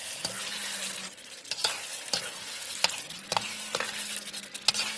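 Slotted metal spatula stirring and scraping tomato and onion sauce in a stainless steel wok, with the sauce sizzling and several sharp clinks of the spatula against the pan.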